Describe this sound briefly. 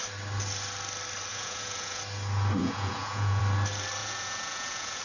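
Electric bench grinder with a coarse sanding disc running with a steady motor hum.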